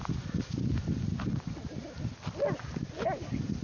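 Rapid low thumps and rustling of footsteps through dry grass, with two short calls about two and a half and three and a quarter seconds in.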